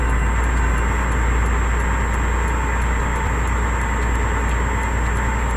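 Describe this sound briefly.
Kenworth truck driving on a dirt road: a steady low rumble of engine and road noise with a thin constant high whine over it.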